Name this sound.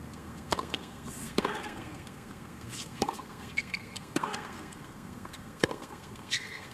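tennis ball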